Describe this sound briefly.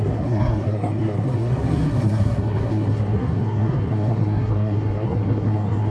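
Caterpillar C9 ACERT diesel engine of a 2004 Neoplan AN459 articulated bus running steadily, heard from the rear of the passenger cabin as a constant low hum.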